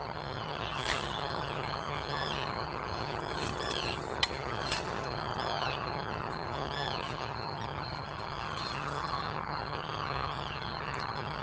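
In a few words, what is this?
animal chorus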